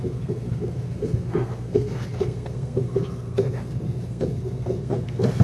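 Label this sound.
writing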